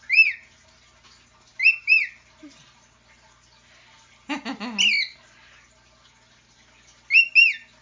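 Cockatiel chirping in short, high, arched calls: a single chirp about half a second in, a pair a little later, a longer cluster about halfway through, and another pair near the end.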